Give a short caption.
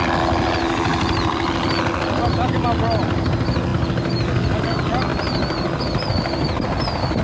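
A helicopter flying over.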